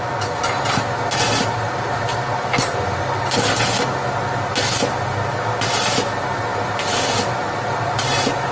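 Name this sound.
arc welder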